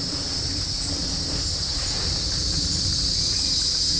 Itanhangá, Rio de Janeiro - State of Rio de Janeiro, Brazil - cicadas
zoom h4n recording cicadas at the summer